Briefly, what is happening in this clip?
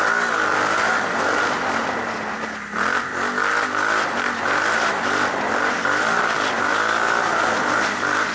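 Can-Am Outlander XXC 1000 ATV's V-twin engine revving under acceleration, its pitch rising and falling over and over as the rider speeds along.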